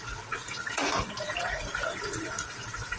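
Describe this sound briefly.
Serving spoon clinking against the cooking pot and plate as wet aloo keema curry is ladled out: a few sharp knocks.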